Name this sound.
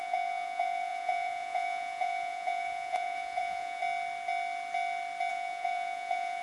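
crossing bell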